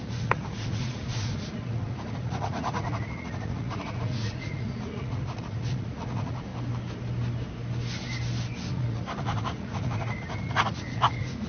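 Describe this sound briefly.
Ink pen tip scratching and swishing across sketchbook paper in short, irregular strokes as lines and hatching are inked, with a few light ticks of the pen. A low steady hum pulses evenly underneath.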